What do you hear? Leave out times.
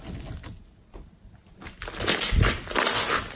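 Purple glossy slime with small beads mixed in, kneaded, stretched and squeezed by hand.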